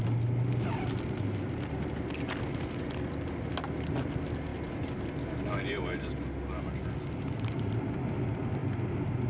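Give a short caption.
Car engine running with its note rising and falling, heard as a heavy low rumble from inside a car's cabin.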